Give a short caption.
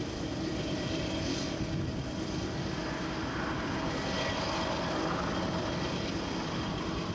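Loaded coal hopper cars of a Union Pacific coal train rolling past: a loud, steady rumble of steel wheels on rail, with a few steady high ringing tones running through it.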